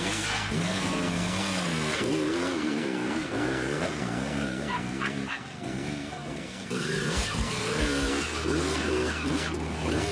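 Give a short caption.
Dirt bike engines revving up and down in short, repeated bursts as the bikes claw up a steep, rutted dirt climb.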